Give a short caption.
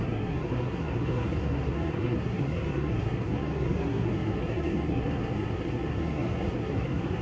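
Steady diesel engine drone heard from inside a wheel loader's cab.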